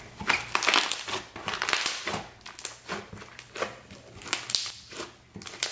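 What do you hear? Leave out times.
Orange glitter slime made from Elmer's glue being squeezed, folded and pressed by hand, giving irregular sticky crackling and clicking in runs.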